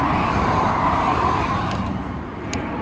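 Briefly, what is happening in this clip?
Road traffic passing close by, a continuous rush of tyre and engine noise that rises and falls as vehicles go past.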